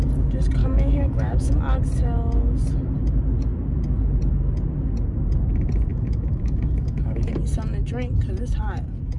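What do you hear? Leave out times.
Car being driven, heard inside the cabin: a loud, steady low road and engine rumble.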